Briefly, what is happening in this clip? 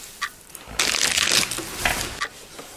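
Plastic bag of Halls cough sweets crinkling loudly as it is opened and handled, in two spells with a few light clicks in between.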